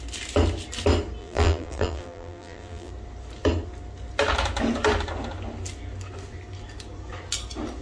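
Steel carving knife and carving fork knocking and scraping on a wooden cutting board while slicing a rolled roast chicken: four sharp knocks in the first two seconds, a cluster of knocks and scrapes around the middle, and one more near the end.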